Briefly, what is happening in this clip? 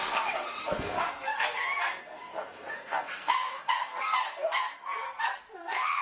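Chimpanzees calling loudly: a rapid run of short calls, one after another, rising and falling in pitch.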